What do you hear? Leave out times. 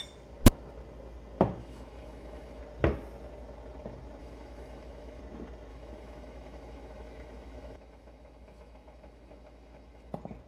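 A fork, a plate and a bamboo steamer being handled: a few separate sharp clicks and clinks.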